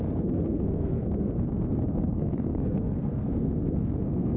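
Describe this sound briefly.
Loud, steady roar of freefall airflow buffeting the camera's microphone during a skydive.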